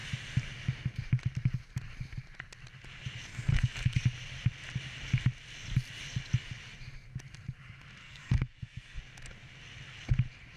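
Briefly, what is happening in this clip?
Wind rushing over a GoPro's microphone and skis running fast through powder snow, with frequent sharp knocks and thumps as the skis hit bumps.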